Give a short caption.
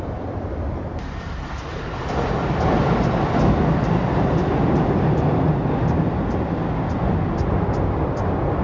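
A train running on rails with a steady rumble.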